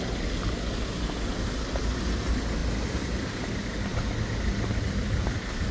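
Steady low rumble and hiss of wind on the microphone as the camera moves along a paved path, with no distinct events.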